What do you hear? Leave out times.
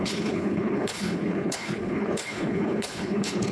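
Hand hammer striking a red-hot pattern-welded steel sword blade on an anvil.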